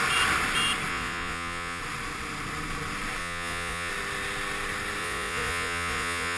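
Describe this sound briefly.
Small motorbike riding along a road.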